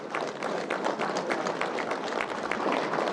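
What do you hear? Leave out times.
A roomful of people applauding steadily, many hands clapping in a dense, overlapping patter.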